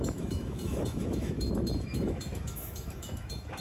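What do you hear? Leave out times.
A freight train's cars rolling past close by: tank cars, flatcars and covered hoppers.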